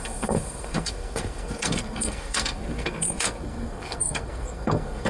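A locked front storm door being tried: scattered sharp clicks and rattles of the door and its handle, with a denser rattle about three seconds in and one louder knock near the end.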